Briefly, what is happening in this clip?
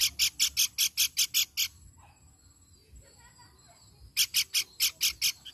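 A caged pelanduk bukit babbler singing.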